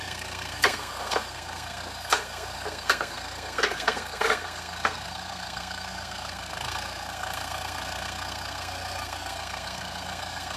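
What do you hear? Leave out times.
Farm tractor's diesel engine running steadily.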